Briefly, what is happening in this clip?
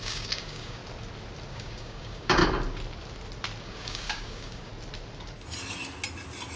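Egg-and-bread omelet frying in a cast iron pan, with a metal spatula scraping under it and clinking against the pan and plate.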